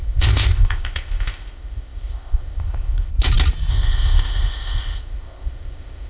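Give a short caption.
Paintball marker firing in four short bursts of a few rapid shots each, with wind rumbling on the microphone between them.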